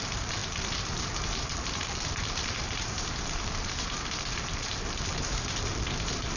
Eastside, Milwaukee, WI, USA - thunderstorm, WLD 2015